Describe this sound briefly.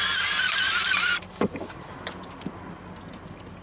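Electric pepper mill grinding peppercorns.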